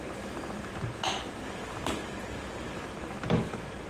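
Three sharp, light knocks of small plastic mixing cups being handled on a tabletop.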